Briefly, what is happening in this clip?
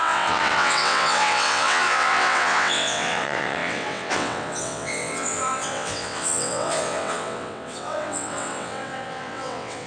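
Steady babble of many voices in a large, echoing hall, with the light clicks of a table tennis ball striking bats and the table during rallies.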